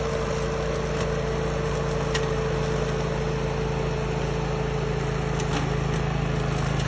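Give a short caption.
Grillo 10.27 ride-on slasher mowing, its engine running steadily under load with a steady hum from the cutting deck.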